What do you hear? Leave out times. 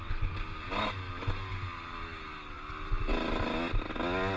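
Kawasaki KX125 two-stroke 125 cc dirt bike engine, revving up and down over and over as it is ridden, heard from the rider's helmet.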